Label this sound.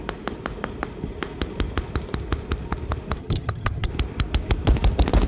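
touchscreen tapping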